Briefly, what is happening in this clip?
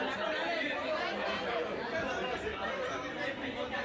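Many people talking over one another: busy, overlapping chatter with no single voice standing out.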